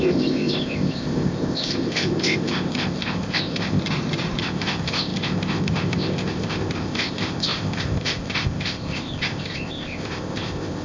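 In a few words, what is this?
spray bottle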